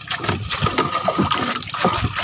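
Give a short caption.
Sardine net being paid out by hand over the gunwale of a small wooden outrigger boat: the mesh rustles and scrapes along the rail, with many short irregular knocks and clicks.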